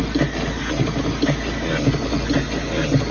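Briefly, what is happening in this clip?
A model English beam engine running steadily, its exhaust hissing in a regular rhythmic chuff with light mechanical clatter from the moving linkage.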